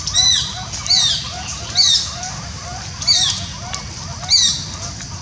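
Young macaque giving a series of high-pitched calls, about one a second, each rising then falling, over faint quick chirping in the background.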